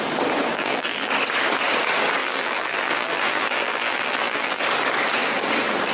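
Audience applauding. The clapping swells about half a second in and dies down near the end.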